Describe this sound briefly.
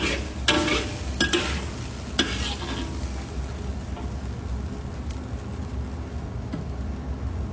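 Steel spatula scraping and tossing food around a wok over a steady sizzle, stir-frying meat with salted mustard greens and chilies in a little water.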